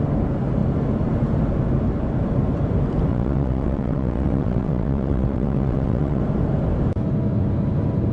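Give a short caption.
Steady drone of a lorry's engine and tyres heard inside the cab at motorway speed.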